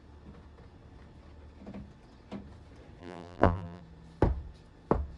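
A 37-inch Nitto tire on a 20-inch alloy wheel dropped onto a concrete driveway and bouncing: one heavy thud, then four more coming quicker and fainter. A few light knocks come before it.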